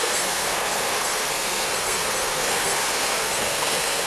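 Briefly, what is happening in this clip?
Small forest stream running steadily: a constant, even rush of moving water, mostly high-pitched with little low rumble.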